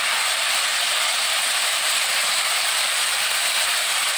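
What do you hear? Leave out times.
Glass noodles, chicken and vegetables sizzling in a hot oiled wok while being tossed and stirred, with a steady frying hiss and small clicks of the utensil against the pan.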